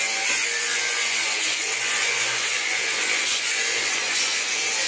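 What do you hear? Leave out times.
An angle grinder cuts through rusty expanded steel mesh, its whine dipping and rising as the wheel bites into the strands.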